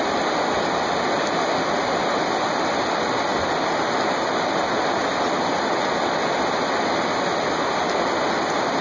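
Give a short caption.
Shallow mountain river rushing steadily over a rocky bed, an even, unbroken sound of flowing water.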